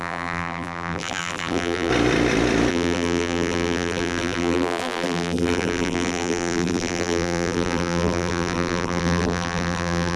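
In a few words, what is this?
motorcycle engine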